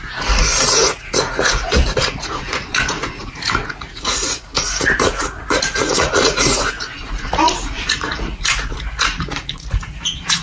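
A person chewing and biting mouthfuls of cooked sweet potato leaves and stems, a soft run of many short, irregular wet smacks and crunches.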